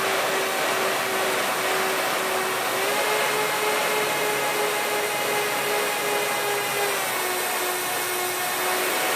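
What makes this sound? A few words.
RC airplane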